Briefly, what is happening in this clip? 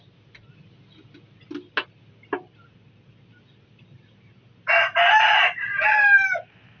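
Scissors cutting through the thin metal of a tin can: scattered single snips.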